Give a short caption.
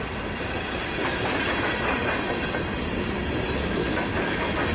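Freight train cars rolling past, a steady rumble of steel wheels with repeated clickety-clack as the trucks cross rail joints.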